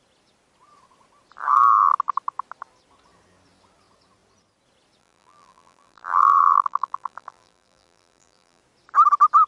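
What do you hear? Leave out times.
Zebra dove (merbuk) cooing.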